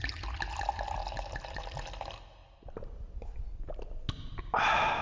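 Liquid pouring and fizzing, full of small bubble pops. It drops away about two and a half seconds in, and a louder burst of fizzing comes near the end.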